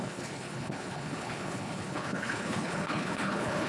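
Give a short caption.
Large stockpot of pig's feet boiling hard in broth, a steady steaming hiss and bubbling.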